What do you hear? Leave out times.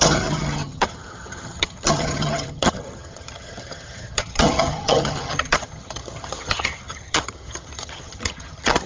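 Skateboards on a concrete skatepark: sharp clacks of tails popping and boards landing, with wheels rolling on concrete between them.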